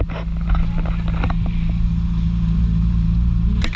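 A car engine drones steadily while driving, with road and wind noise over it. A few light knocks come in the first second and a half, and one sharp, loud knock comes near the end.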